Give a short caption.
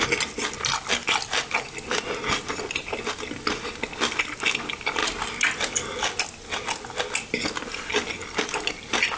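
Close-miked chewing of deep-fried breaded shrimp.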